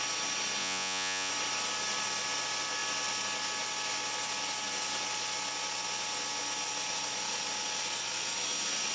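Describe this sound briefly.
Table saw with an 80-tooth Freud Diablo non-ferrous carbide blade cutting through a thick block of 6061 aluminum at a slow feed.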